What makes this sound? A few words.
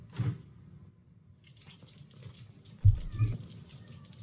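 cat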